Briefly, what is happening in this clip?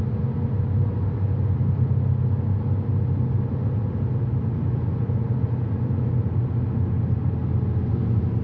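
Steady in-cabin driving noise of a car at road speed: a continuous low rumble of tyres and engine.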